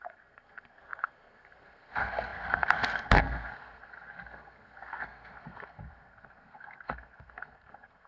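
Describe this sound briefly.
River water rushing and splashing around a kayak's bow as it runs a riffle of rough water.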